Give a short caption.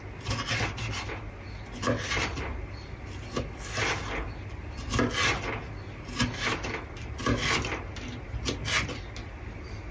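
Kitchen knife dicing seeded tomato on a plastic cutting mat.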